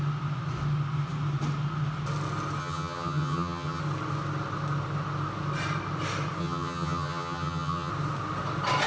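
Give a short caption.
Commercial kitchen extraction hood fan running with a steady hum. A few light clatters of utensils and plates sound over it.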